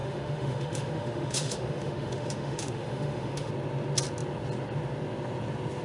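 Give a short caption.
Steady machine hum, a low tone with a fainter higher one, with scattered light clicks and taps on top.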